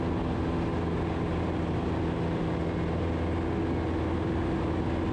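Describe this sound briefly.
Piper Super Cub's piston engine and propeller running steadily at high power during the takeoff run and climb-out, heard from inside the cockpit as a loud, even drone.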